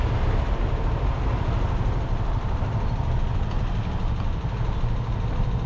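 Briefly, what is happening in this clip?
Steady city road traffic: a continuous rush of tyres and engines on a busy street.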